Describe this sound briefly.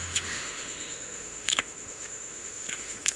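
Close eating sounds: fingers mixing rice and curry on a tray, with scattered clicks and mouth smacks while chewing.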